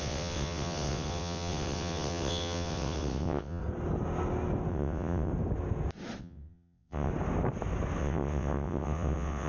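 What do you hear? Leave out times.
Riding noise from a motor scooter in traffic: wind buffeting the microphone over the bike's engine and passing vehicles.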